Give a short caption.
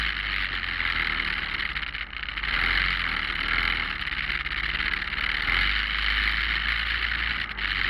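Motorcycle engines in a slow group ride, heard from on board one of the bikes: a continuous engine note under a steady hiss.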